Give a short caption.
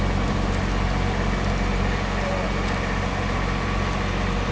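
Vehicle engine idling steadily: an even low hum, with a faint steady whine above it.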